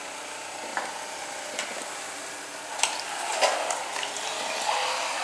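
Small electric motor of a toy bottle boat running with a steady whirr while the boat moves on the water. A little after halfway the boat is lifted out, with splashing and water dripping back into the tray, and a few sharp clicks.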